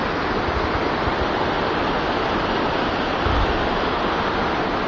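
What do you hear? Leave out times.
Steady rushing noise, even and unchanging.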